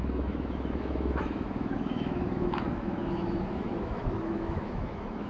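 Steady low rumble of distant road traffic, with a couple of faint short high sounds.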